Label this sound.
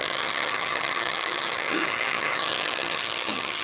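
sizzling food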